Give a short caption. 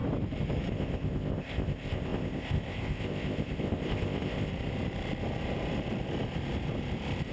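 Ducati Multistrada 1200S's L-twin engine running at road speed, picked up by a bike-mounted GoPro together with steady wind and road noise.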